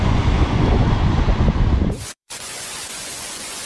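Wind and road rumble on the microphone of a moving electric motorbike, then about two seconds in, a TV-static hiss from an editing transition effect cuts in, with a brief dropout, and stops abruptly at the end.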